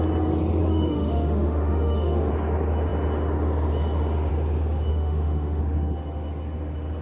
Ames, IA, USA - Coming Soon: Stadium View Student Living...